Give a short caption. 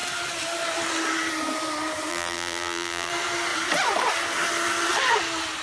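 Brushless electric motor and jet drive of an NQD Tear Into RC jet boat whining at speed over a hiss of water spray.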